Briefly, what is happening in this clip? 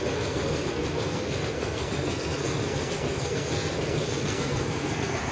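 Freight train of open steel wagons rolling past.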